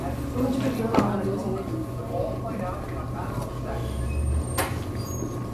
Hamilton St Allentown, PA - Allentown Bus Terminal
Tuesday evening in the Allentown Bus Terminal lobby